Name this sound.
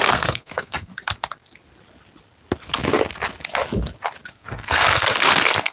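snack bag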